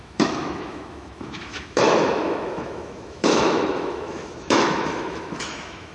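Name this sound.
tennis ball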